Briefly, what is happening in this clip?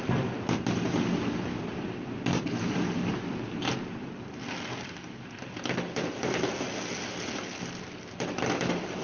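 Aerial fireworks shells bursting.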